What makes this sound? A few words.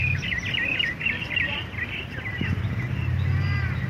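bird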